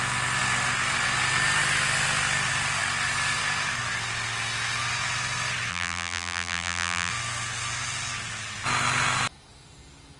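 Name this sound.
ultralight engine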